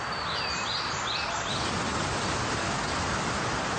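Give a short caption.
Steady rushing of falling water with birds chirping over it in two short bursts of twittering calls.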